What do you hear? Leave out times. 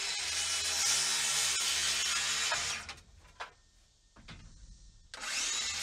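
Cordless power tools working wooden roost boards: a circular saw cutting and a drill driving screws.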